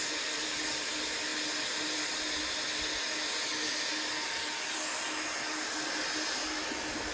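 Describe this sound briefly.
Cooling fans of a six-card Nvidia RTX A5000 GPU mining server running steadily under full mining load.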